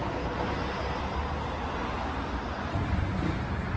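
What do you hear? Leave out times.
Steady rumble of vehicle engines and road traffic, with a couple of short rises in engine pitch.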